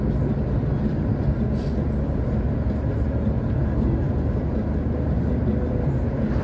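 Steady low rumble of engine and tyre noise heard from inside a vehicle's cabin while driving along at a constant pace.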